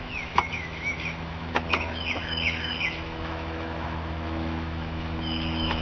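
A bird chirping outdoors in three short runs of quick, falling high notes, with a few light clicks from hands working under the dashboard.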